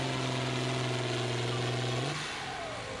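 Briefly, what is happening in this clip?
Turbocharged diesel engine of a red International Harvester farm tractor running flat out while pulling a weight-transfer sled.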